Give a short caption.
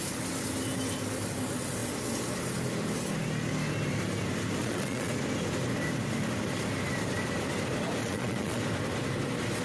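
Steady roar of a blowtorch flame heating a soldering iron for radiator soldering, over a low droning hum that shifts in pitch a few times.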